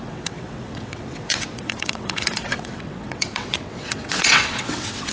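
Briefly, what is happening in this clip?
Scattered small metallic clicks and taps of hand tools working a condenser lead and terminal on a Kawasaki snowmobile engine's ignition stator plate during soldering.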